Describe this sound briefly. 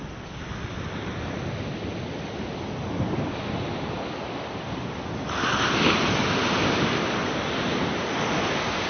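Atlantic Ocean waves breaking and rushing in.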